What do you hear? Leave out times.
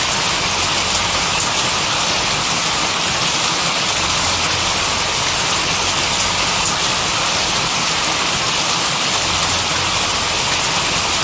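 Steady rain: an even hiss with small scattered drop ticks.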